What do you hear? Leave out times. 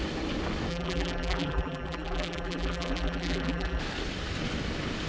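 Electric mountain bike ridden along a trail: a steady rumble of tyres over the ground mixed with wind noise. A faint motor whine comes and goes.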